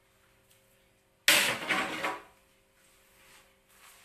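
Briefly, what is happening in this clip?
A scored sheet of clear 5 mm float glass snapping along its cut line as it is pressed down over a wooden batten laid beneath the score.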